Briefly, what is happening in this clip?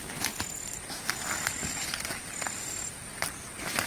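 Short, sharp cutting strokes of a hand blade slashing through grass and brush, about five of them spread out, with foliage rustling between. A thin, steady high insect trill runs underneath.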